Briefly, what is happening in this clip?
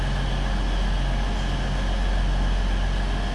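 Class 180 Adelante diesel multiple unit's Cummins diesel engines running steadily at idle.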